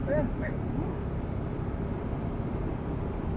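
Steady low rumble of an SUV's engine and tyres heard from inside the cab as it drives slowly, with a brief high vocal sound about half a second in.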